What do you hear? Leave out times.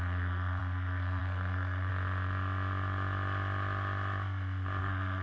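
Formula Vee race car's air-cooled Volkswagen flat-four engine running hard at steady high revs.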